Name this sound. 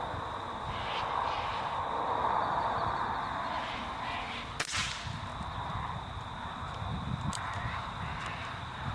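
air rifle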